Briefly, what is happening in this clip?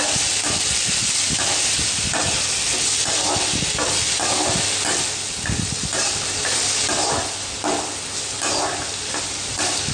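Snake gourd pieces sizzling in hot oil in a metal kadai while a slotted steel spatula stirs and scrapes the pan in repeated irregular strokes. The sizzle fades gradually as the vegetable is sautéed.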